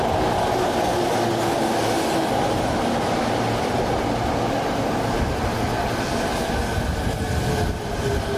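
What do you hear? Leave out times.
Electric commuter trains at a station platform.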